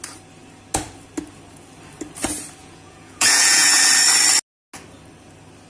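Electric hand mixer whisking pudding and whipped-cream powder in a steel bowl. The motor runs at speed with a steady whine for just over a second, then stops suddenly. A few light knocks come before it.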